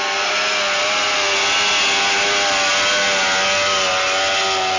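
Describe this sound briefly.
Outboard engine of a tunnel-hull racing boat running.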